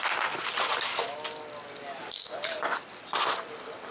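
Small tools and parts being picked up and moved around during a cleanup: a string of short knocks, clicks and scrapes.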